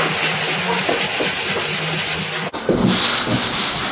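Sandpaper rubbing along the rounded edge of a timber nosing strip by hand, in quick back-and-forth strokes. The strokes break off sharply about two-thirds of the way through and start again.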